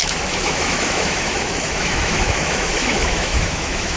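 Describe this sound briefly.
The Najerilla river flowing: a steady rush of running water, with a few brief sharp clicks or splashes now and then.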